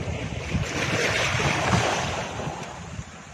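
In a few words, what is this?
waves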